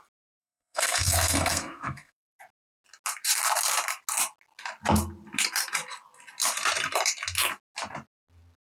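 Trading cards and their packaging being handled: several short bursts of crinkling and rustling, paper and card rubbing and sliding.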